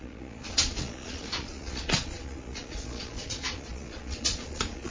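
Light handling noises of paper and stickers being worked on a planner page: scattered soft clicks and ticks, the sharpest less than a second in and another about two seconds in, over a faint steady room hum.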